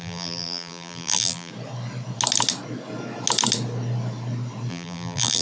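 Computer mouse button clicking: four quick groups of two or three clicks, double-clicks about a second apart, over a faint low steady hum.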